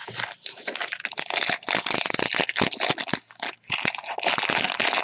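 Foil wrapper of a Panini Unparalleled football card pack crinkling in quick crackles as it is torn open by hand.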